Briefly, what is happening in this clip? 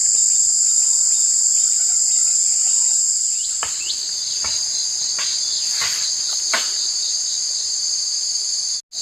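Steady, high-pitched chorus of insects chirring without pause, with a few faint knocks and taps underneath.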